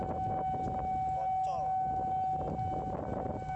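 A railway level-crossing warning alarm sounding one steady, unbroken high tone throughout, over a low traffic rumble, with brief voices.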